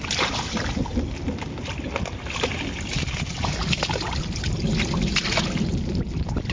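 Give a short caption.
Wind buffeting the microphone in a constant low rumble, with irregular splashing and sloshing of water over it.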